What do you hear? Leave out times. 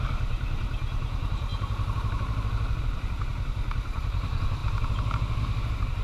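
Kawasaki Versys motorcycle running steadily at low speed, heard from a helmet-mounted camera as a steady low rumble of engine and wind.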